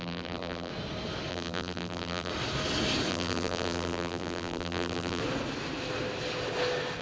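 Boeing 777-300ER's GE90 jet engines during landing: a steady rushing jet noise that swells about two and a half seconds in and again near the end, with a faint whine.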